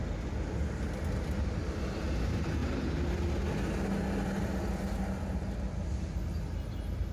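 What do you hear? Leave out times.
Car driving, heard from inside the cabin: a steady low engine and road rumble.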